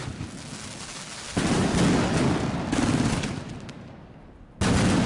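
Fireworks going off in quick succession: a dense run of cracks and bangs that swells sharply about one and a half seconds in and again about four and a half seconds in, then cuts off abruptly.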